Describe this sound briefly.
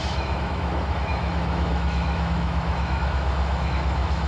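Approaching Union Pacific freight train led by an EMD SD70M diesel locomotive.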